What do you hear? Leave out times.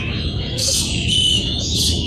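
Small birds chirping and twittering in quick, dense series over a low steady background hum.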